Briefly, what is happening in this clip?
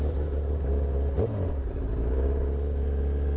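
Kawasaki ZX-10R inline-four engine running under way at steady revs over a low wind rumble.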